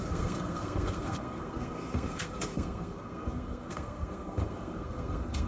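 Handling noises: a few sharp clicks and knocks over a low steady rumble and a faint steady hum, as a roast is lifted off a pellet grill and carried away.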